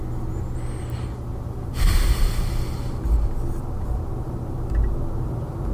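A man's single audible breath into a close microphone about one and a half seconds in, lasting about a second, over a steady low hum.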